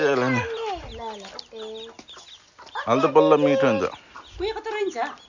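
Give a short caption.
Domestic chickens clucking, with three loud, drawn-out calls.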